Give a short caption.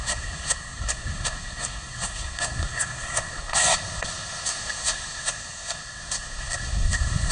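Cleaver chopping garlic on a round wooden chopping board.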